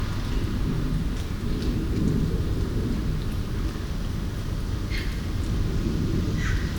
Soundscapes > Urban
Antwerp in the morning. Some traffic, pigions coeing. Recorded at 6am with 3DIO mic.